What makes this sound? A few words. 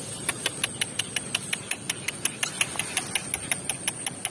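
clicking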